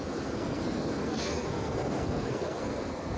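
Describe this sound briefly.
Sea water splashing and washing around under a pier at night: a steady, rushing wash of surf with small splashes and popping bubbles.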